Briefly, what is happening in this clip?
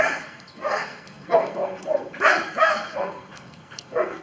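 Belgian Tervuren dogs barking as they play.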